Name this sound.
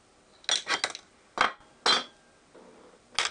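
hand tool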